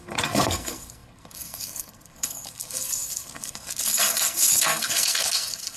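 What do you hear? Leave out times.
Steel handcuff chain jangling and clinking in several short bursts.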